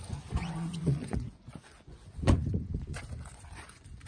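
Rustling and handling noise from a person climbing out of a pickup truck, with one heavy thump about two and a half seconds in and a few lighter knocks around it.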